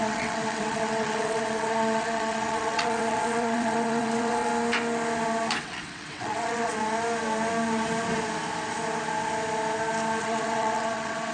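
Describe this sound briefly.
Heavy truck's engine running steadily, probably driving the winch that lets the tank wagon down the trailer ramp: a droning hum held at one pitch.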